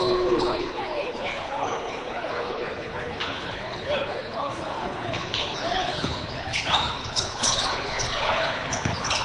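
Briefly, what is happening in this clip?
Live court sound of a basketball game.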